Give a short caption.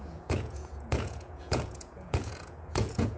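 Boxing gloves punching a freestanding reflex punching ball on its stand.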